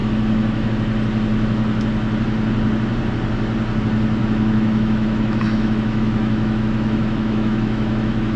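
Space heater running through its heating cycle: a steady, even low hum.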